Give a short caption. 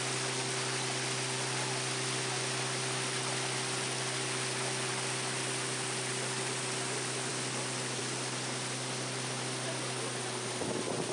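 Pirogue's outboard motor running steadily at cruising speed, an even engine hum over the rush of water along the hull.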